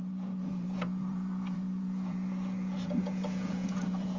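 Victor R-39 antique radio giving a steady low hum through its speaker, with scattered crackles and clicks of static.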